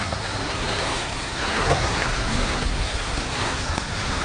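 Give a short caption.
Wind buffeting the microphone on open ice.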